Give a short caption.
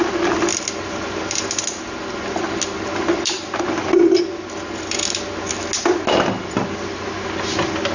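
Irregular clicks, knocks and clatter of a carrot handled against an electric kettle's metal rim and lid, over a steady low hum.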